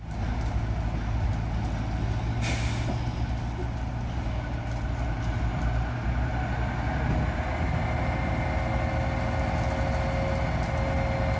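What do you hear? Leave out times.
Diesel engines of concrete mixer trucks running with a steady low rumble.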